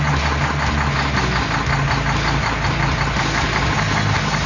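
Semi-trailer truck's diesel engine running steadily, a low engine tone with a fast, even knocking clatter.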